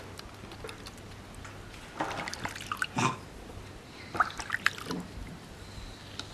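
Water dripping and splashing in small amounts as a baby vervet monkey's rear is rinsed and rubbed clean by hand, with a few short wet clicks and splashes.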